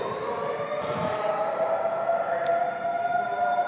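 Emergency vehicle siren winding up in pitch over the first second or so, then holding a steady wail.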